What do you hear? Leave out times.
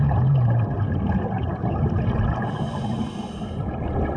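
Scuba diver breathing through a regulator as heard by an underwater camera.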